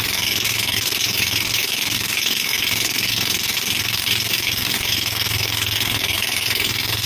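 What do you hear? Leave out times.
Towing motorboat's engine running steadily at speed, with a constant loud hiss of rushing water and wind over it.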